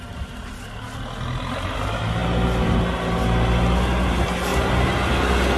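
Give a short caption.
Kubota M6040 tractor's four-cylinder diesel engine running under load while plowing.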